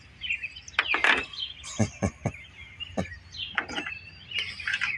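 Light metallic clinks and taps, several spread apart, as sockets are tried on the engine's flywheel nut, with birds chirping in the background.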